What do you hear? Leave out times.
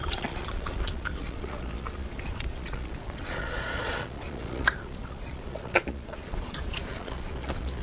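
Close-miked eating of rice and fried fish by hand: chewing and biting, with the squish of fingers mixing rice, and many short sharp clicks and smacks, a few louder than the rest.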